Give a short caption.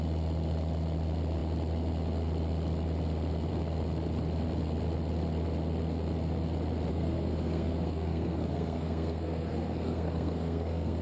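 Cessna 172's piston engine and propeller running at takeoff power during the takeoff run and lift-off, heard from outside under the wing.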